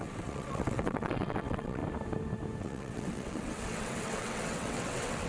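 A boat's motor running under way, with heavy wind buffeting the microphone and water rushing and splashing against the hull.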